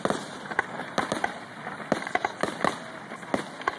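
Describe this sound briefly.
Aerial fireworks shells bursting overhead.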